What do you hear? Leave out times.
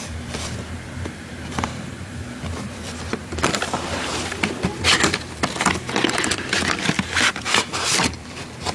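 Hands opening a Gemini Jets diecast model box and handling its clear plastic insert.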